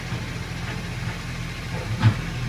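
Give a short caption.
Automated side-loader garbage truck running at the kerb.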